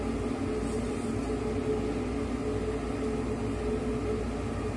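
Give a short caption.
Steady mechanical hum of running machinery, even in pitch and level throughout.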